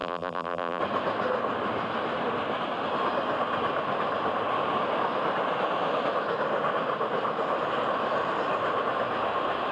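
Florida East Coast Railway freight train's cars rolling past close by at speed, with a steady, loud sound of steel wheels on rail.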